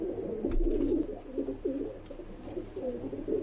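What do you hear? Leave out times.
Several Madrasi pigeons cooing, their coos overlapping throughout.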